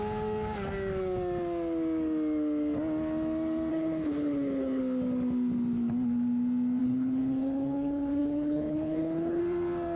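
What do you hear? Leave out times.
Yamaha R6's inline-four engine through a LeoVince full exhaust, heard onboard while riding. The engine note rises and falls with the throttle, with several abrupt pitch changes at gear shifts made with the quickshifter.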